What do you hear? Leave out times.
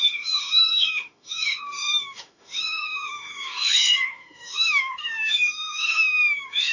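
Very young kitten mewing.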